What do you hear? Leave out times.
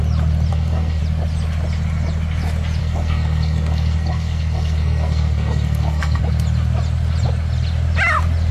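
Chickens calling a couple of times over a steady low hum.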